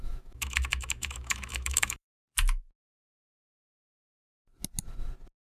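Computer keyboard typing: a fast run of key clicks for about two seconds, a single heavier keystroke just after, and a short cluster of clicks near the end.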